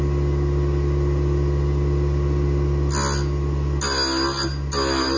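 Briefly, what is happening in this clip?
D-bit grinder's motor running with a steady hum while its wheel grinds the side of a round tool-steel thread-cutting tool.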